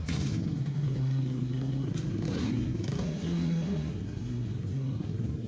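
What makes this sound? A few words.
dirt bike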